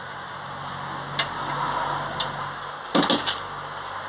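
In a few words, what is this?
screwdriving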